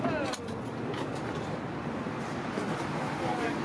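Voices of people in a crowd over steady street and vehicle noise, with a few sharp clicks about half a second in.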